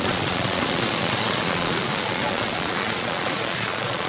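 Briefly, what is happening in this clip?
Steady rushing of flowing water in a small stream.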